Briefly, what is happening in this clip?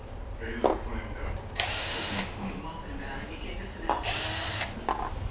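Cordless ratchet spinning the connecting-rod cap nuts off an engine block after they have been broken loose half a turn by hand, in five short whirring runs.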